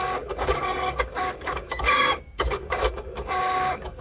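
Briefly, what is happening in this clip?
Cricut cutting machine running as it cuts heat-transfer vinyl: its motors whine as the blade carriage slides across and the rollers feed the mat back and forth, the pitch changing with each move. There are a few short breaks.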